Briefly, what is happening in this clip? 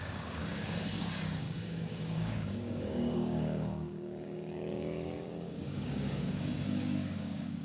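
A stream of motorcycles and other motor vehicles passing close by, their engines revving and rising and falling in pitch one after another.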